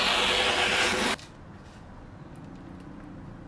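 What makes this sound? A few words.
paper towel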